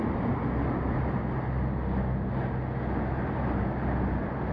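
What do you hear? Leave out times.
Motorboat running at speed: a steady engine drone under the rush of churning wake water.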